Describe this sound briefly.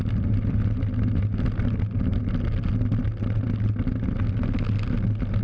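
Steady rushing wind noise and rumble on a cyclocross bike's mounted action camera as the bike rolls fast over a dirt course, with a few sharp clicks and knocks scattered through.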